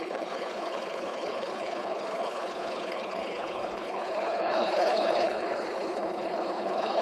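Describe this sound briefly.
Radio-controlled construction vehicles running: a steady mechanical whine from their motors that rises and falls in pitch.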